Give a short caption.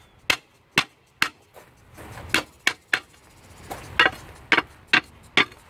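A brick that sits too high being knocked down into its gravel bed.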